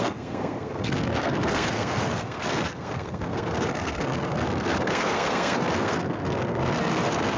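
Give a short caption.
Wind buffeting the microphone of a moving vehicle, surging and easing, over a steady road rumble.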